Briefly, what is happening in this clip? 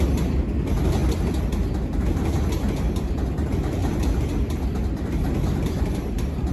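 New York City Subway train of R62A cars running into an elevated station on the 6 line.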